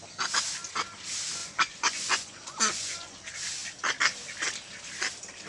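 Domestic laying ducks quacking: a run of short, harsh quacks from several birds.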